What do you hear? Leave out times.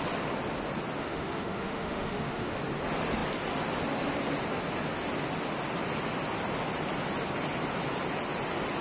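Heavy rain pouring down in a steady, dense hiss.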